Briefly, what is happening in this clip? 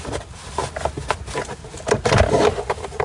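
Scattered plastic clicks and rubbing from a Hyundai Accent's glovebox as its side stopper is pressed in and the glovebox is eased back and down.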